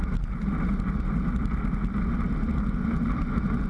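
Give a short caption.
Wind rushing over a bike-mounted GoPro's microphone on a fast downhill road descent: a loud, steady roar.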